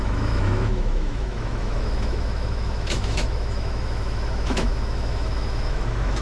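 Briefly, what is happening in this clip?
Valmet tractor's diesel engine running, heard from inside the cab, its revs rising and falling several times.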